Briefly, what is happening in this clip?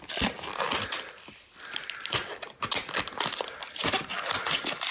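Protective plastic film being peeled off the side of a robot vacuum cleaner.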